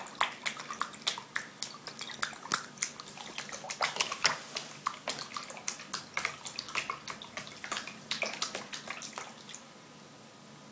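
A cat pawing and splashing at water in a plastic bucket: quick, irregular splashes and slaps, several a second, that stop about nine seconds in.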